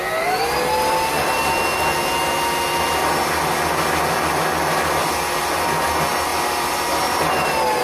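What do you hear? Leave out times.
Electric stand mixer motor creaming butter with granulated and brown sugar.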